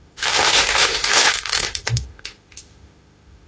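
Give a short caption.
Plastic snack-bar wrappers crinkling as they are handled: a few short crackles.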